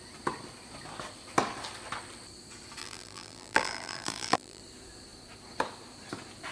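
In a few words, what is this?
tennis ball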